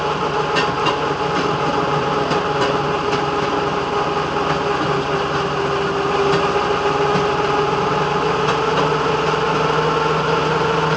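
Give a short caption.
Railroad motorcar (speeder) engine running steadily as the car travels along the track.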